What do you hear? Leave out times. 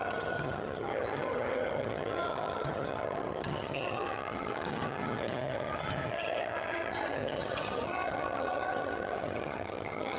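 A basketball game in a large gym: the ball bouncing on the hardwood court, with voices of players and spectators talking throughout.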